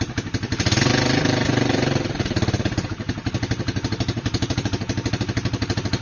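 Single-cylinder four-stroke 140 cc YX pit bike engine idling with a rapid, even firing beat. It is blipped briefly about half a second in, then settles back to idle. The bike has just been started after standing over the winter and still needs running in.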